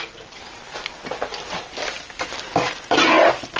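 Wooden spatula stirring crumbled lentil mixture in a nonstick frying pan: faint scrapes and light knocks, with a sharp click and then a louder scrape near the end.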